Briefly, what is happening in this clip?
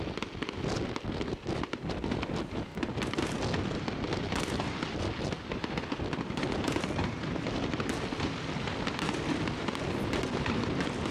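Fireworks display.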